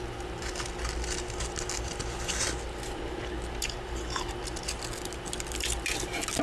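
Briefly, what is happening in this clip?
Freezer frost being crunched in loud, irregular bites and scraped off a frost-caked freezer wall with a spatula, with clinks against the bowl.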